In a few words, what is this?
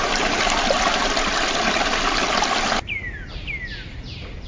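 noise, songbird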